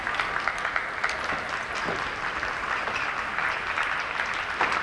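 Hall-wide clapping and crowd noise, dotted with the sharp clicks of table-tennis balls being hit and bouncing.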